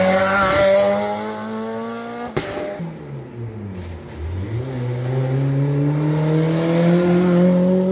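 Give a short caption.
Rally car engines at high revs on a closed stage: a Renault Clio rally car accelerates out of a hairpin, its engine note climbing, dropping and climbing again through the gears.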